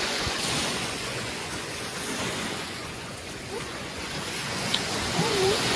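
Small waves washing onto a sandy beach, a steady hiss of surf that swells and eases, with some wind on the microphone.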